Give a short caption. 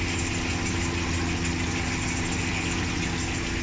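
Steady low machine hum in a commercial kitchen, with oil frying in a wok over a lit gas burner. A few faint clicks sound over it.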